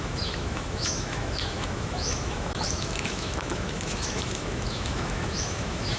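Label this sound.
bird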